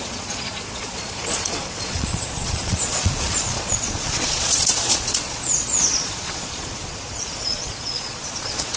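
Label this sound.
bird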